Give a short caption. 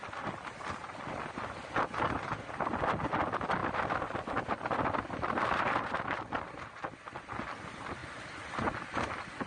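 Vehicle travelling along a road: engine and road noise mixed with wind buffeting the phone's microphone, uneven in loudness throughout.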